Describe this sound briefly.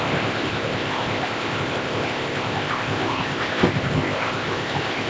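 Steady rushing of river water, an even noise without a break.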